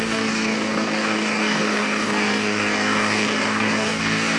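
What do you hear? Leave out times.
Onboard sound of a Ducati superbike's V-twin engine running hard on track, its pitch sinking and rising slowly through the corners.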